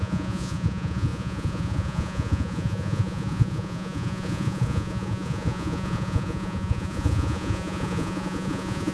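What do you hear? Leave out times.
Norfolk Southern diesel-electric helper locomotives passing under power, their engines running with a steady low drone over the rumble of the train's wheels on the rails.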